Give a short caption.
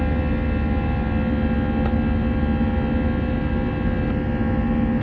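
Jet airliner's engines heard from inside the cabin in flight: a steady drone with a low rumble and several held tones that do not change.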